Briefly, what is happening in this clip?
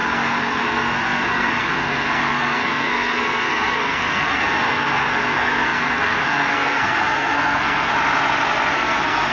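The engine of a boat travel lift (mobile gantry hoist) running steadily with a constant hum while the hoist holds a fishing boat in its slings.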